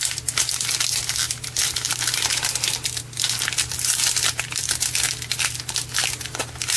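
Foil wrapper of a Pokémon Team Rocket booster pack crinkling and crackling in a dense run of small crinkles as fingers pick at its crimped top seal, which is stubborn to open. A low steady hum sits underneath.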